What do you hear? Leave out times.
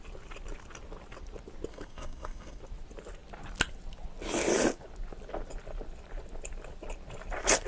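Close-miked eating of cream-sauced spaghetti: soft, wet chewing throughout, broken by about five short, loud slurps as noodles are sucked into the mouth.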